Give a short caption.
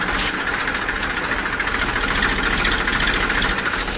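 Small electric gear motors of a homemade cardboard RC tractor running with a steady whirring buzz.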